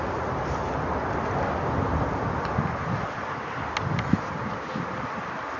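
Outdoor wind noise on the microphone with low rustling, and a couple of faint clicks about three and a half seconds in.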